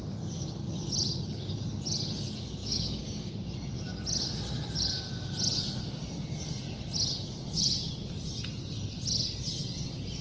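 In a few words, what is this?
bird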